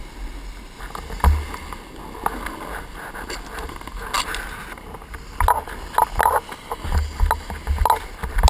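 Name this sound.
snow scraping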